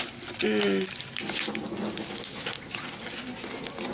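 Banana leaves crinkling and crackling as hands handle them to turn an omelette over in a pan, with many small sharp clicks. A short hum from a voice comes just before a second in.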